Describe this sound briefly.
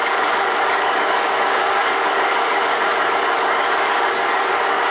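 KiHa 40 diesel railcar idling at a standstill, its underfloor diesel engine running at a steady, even pitch.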